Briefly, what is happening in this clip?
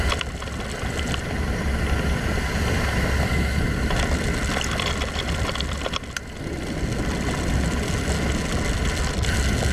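Mountain bike riding over a dirt singletrack, heard from a camera mounted on the bike: wind rumbling on the microphone, tyres crunching over dirt and the bike rattling over bumps.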